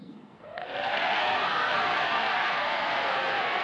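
Studio audience applauding, with some laughter, swelling up about a second in and then holding steady.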